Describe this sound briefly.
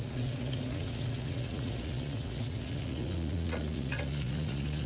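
Ribeye steak sizzling in a hot cast-iron grill pan over a gas burner, an even hiss over a steady low hum.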